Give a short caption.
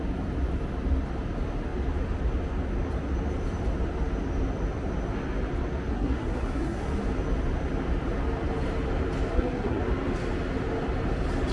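A train running on the rails: a steady, loud rumble.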